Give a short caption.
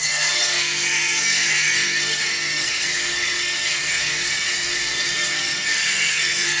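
Table saw cutting a wooden board.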